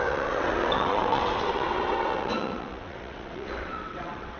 berlin, walterhöferstraße: zentralklinik emil von behring - the city, the country & me: emil von behring hospital, main entrance
automatic doorway at the main entrance, visitors
the city, the country & me: september 6, 2012